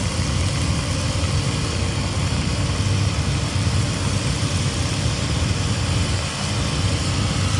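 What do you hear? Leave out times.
Steam-cleaning machine with a diesel water heater running steadily, its engine and pump droning.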